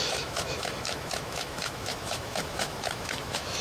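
Horse's hoof (tinder) fungus being frayed up by hand into fine tinder: a quick, even series of short, dry scraping strokes, about four a second.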